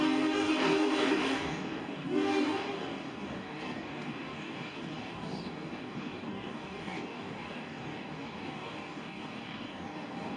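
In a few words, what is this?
train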